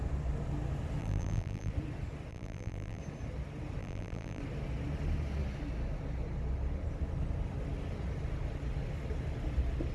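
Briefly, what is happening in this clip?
Car being driven on city streets: steady engine and road noise.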